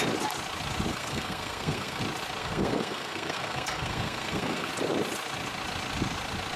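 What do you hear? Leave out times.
New Holland tractor engine running steadily as it pulls a twin-rotor hay rake, with uneven low surges and a few sharp ticks.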